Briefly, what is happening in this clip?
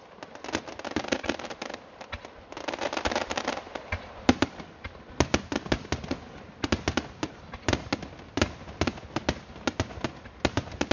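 Starmine fireworks barrage.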